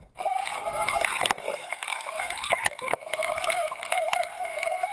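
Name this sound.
underwater water flow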